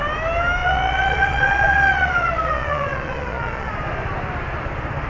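Fire engine siren sounding one long wail: the pitch rises for about two seconds, holds briefly, then falls away over the next two, over a steady low rumble.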